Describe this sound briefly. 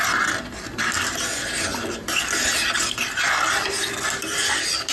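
A metal spoon stirring rice and water in a pressure cooker pot, swishing through the liquid with small clinks against the pot.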